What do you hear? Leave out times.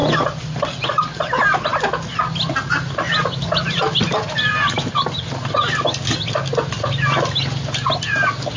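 A hen clucking among her chicks, a dense, unbroken stream of short clucks and peeps.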